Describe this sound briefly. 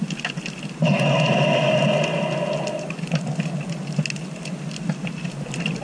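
Underwater ambience heard through a camera's waterproof housing: a steady scatter of sharp clicks and crackles, a few of them louder, with stretches of rushing water noise as the diver swims.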